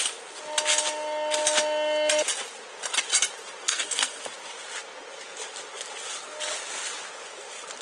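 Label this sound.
digging tool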